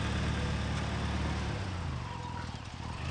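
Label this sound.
van engine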